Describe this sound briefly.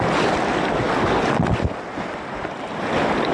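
Whitewater rapids rushing and splashing around an inflatable kayak.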